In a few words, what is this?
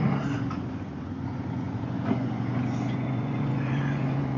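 motorcycle engine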